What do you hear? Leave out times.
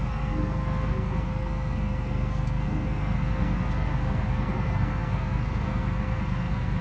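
Interior of an MTR M-Train electric multiple unit: a steady low rumble with a held tone.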